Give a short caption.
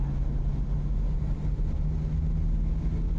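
Porsche 911 flat-six engine running under way with steady road and tyre noise, heard from inside the cabin.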